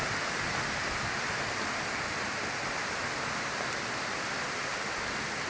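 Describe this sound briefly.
Steady rain falling, an even hiss with a few faint ticks of drops.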